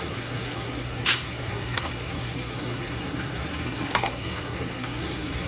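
Water from a turtle-tank filter outlet pouring and splashing into the tank: a steady watery rush over a faint hum, with a few short sharp sounds.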